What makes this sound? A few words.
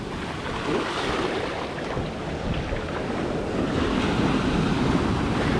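ocean waves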